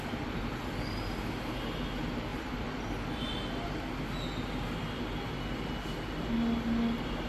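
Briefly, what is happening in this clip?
Hot air rework station blowing a steady hiss of hot air onto a phone motherboard to melt the solder while a coil is refitted.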